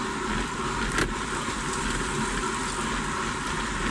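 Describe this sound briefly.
Steady wind noise and tyre hum from a road bike riding at about 40 km/h, with the wind buffeting the bike camera's microphone in a constant rumble.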